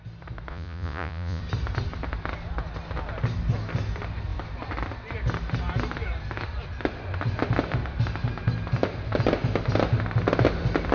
內湖區港富里, Taipei City - firecrackers
Traditional Festivals, The sound of firecrackers
Please turn up the volume a little. Binaural recordings, Sony PCM D100+ Soundman OKM II